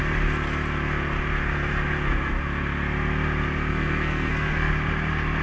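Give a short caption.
CFMOTO CForce 500S ATV's single-cylinder engine running steadily under way on a trail.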